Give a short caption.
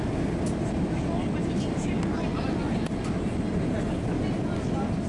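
MBTA Red Line subway train running on the rails, heard from inside the car as a steady loud rumble of wheels and motors.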